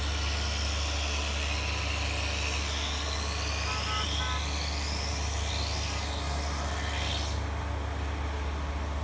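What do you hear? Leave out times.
Broom-handle rounding machine running steadily, its electric motor giving a constant low hum while the rollers feed a wooden rod through the cutter head, which shaves it round with a hiss.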